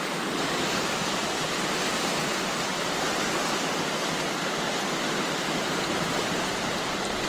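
Whitewater rapids rushing around a canoe: a steady wash of churning river water. A deeper rumble joins in about five and a half seconds in.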